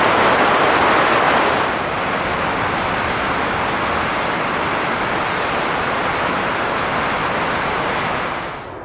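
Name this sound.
river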